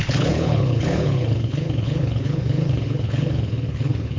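A 125cc four-stroke pit bike engine firing on a kick-start, catching at once and running, its note rising and falling over and over as it warms up.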